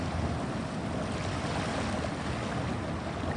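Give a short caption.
Small waves on the Potomac River lapping steadily at the shore, with wind buffeting the microphone.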